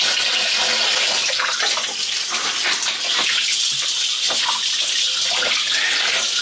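Tap water running into a stainless steel sink while raw chicken pieces are rinsed under it, with a few scattered clicks and knocks from handling in the sink.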